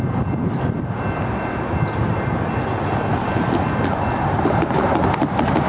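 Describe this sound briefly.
Freight train passing: a steady, loud rumble of wheels on rail, with no horn.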